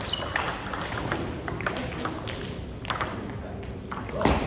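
Table tennis balls clicking off paddles and the table in an irregular run of sharp ticks, with a louder knock about four and a half seconds in.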